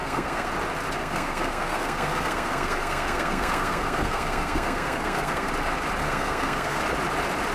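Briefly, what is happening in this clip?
Heavy rain falling in a steady hiss.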